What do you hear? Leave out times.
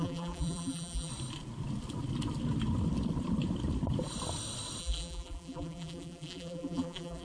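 Scuba diver breathing through a regulator underwater.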